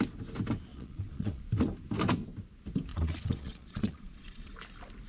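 Spinning reel being wound in as a small fish is brought up to the boat, with irregular knocks and splashing sounds, most of them in the first four seconds.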